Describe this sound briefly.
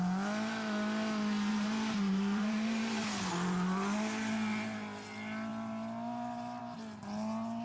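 BMW E30 M3 rally car's engine revving hard on a loose gravel stage.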